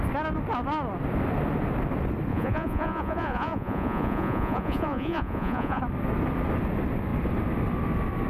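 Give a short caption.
Honda CB600F Hornet's inline-four engine with an Atalla 4x1 exhaust, running at highway cruising speed under heavy wind noise.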